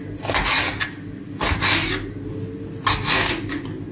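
Knife cutting through chunks of boiled sheep's offal, the blade rasping and scraping against a ceramic plate in a few separate strokes.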